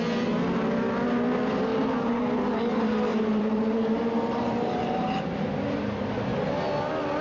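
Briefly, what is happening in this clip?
Several Super 1600 rallycross cars racing at once, their 1.6-litre engines revving hard. The overlapping engine notes rise and fall as the cars work through the corners.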